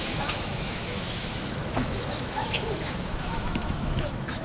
Soundscapes > Urban
20251118 CasaBloc MiaRosalia
Urban Ambience Recording in collab IE Tramunta, Barcelona, Novembre 2025. Using a Zoom H-1 Recorder. In the context of "Iteneraris KM.0" Project.
Ambience, Urban, SoundMap